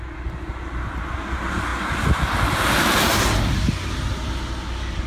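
A car passing on a wet road, its tyres hissing louder as it nears, loudest about two and a half seconds in, then fading away. Wind rumbles on the microphone throughout, and there is a brief thump about two seconds in.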